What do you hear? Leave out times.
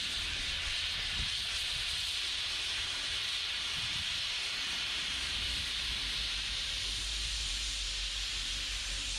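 Steam locomotive hissing loudly and steadily as steam blows out low along its side.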